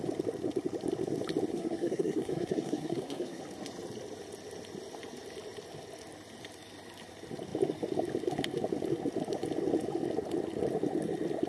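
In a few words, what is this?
diver bubbles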